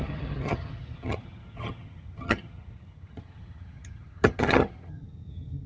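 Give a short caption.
Hand-crank can opener cutting around the rim of a large tin can of corn, grinding with a run of regular clicks.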